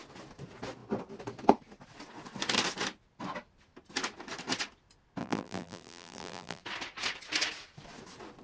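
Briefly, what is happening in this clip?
Cardboard box and styrofoam packing being handled as a monitor is slid out: irregular rustling and scraping of cardboard flaps and foam.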